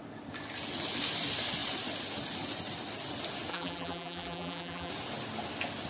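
Drops of gram flour batter falling through a perforated boondi ladle into hot groundnut oil and frying with a steady sizzle. The sizzle swells about half a second in, then eases a little and holds.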